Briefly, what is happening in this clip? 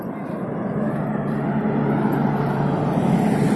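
A car passing by on the road alongside.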